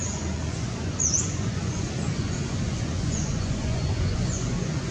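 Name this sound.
bird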